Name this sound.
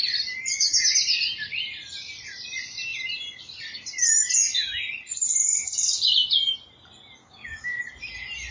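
birds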